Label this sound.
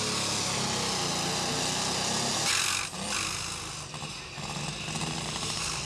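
tractor engine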